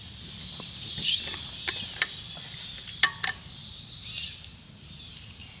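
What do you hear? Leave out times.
Insects chirring steadily in the background, with a few short, faint clicks and taps scattered through.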